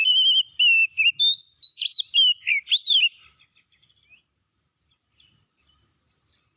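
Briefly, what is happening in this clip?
Oriental magpie-robin singing.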